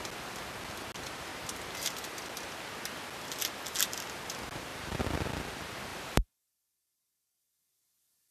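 Steady background hiss with a few brief crinkles and clicks of trading-card packaging being handled. About five and a half seconds in, a click, and the sound cuts to dead silence, an audio dropout in the stream.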